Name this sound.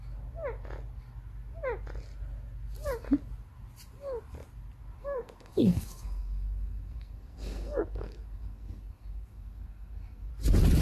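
parakeet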